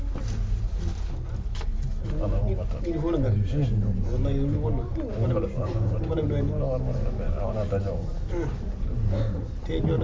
People waiting to be registered for unemployment.
PCM-M10 internal microphones.